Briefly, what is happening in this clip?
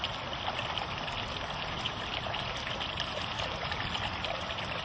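Steady outdoor background hiss, like distant running water or wind.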